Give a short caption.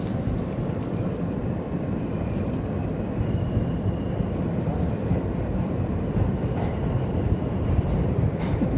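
Inside an R160A subway car.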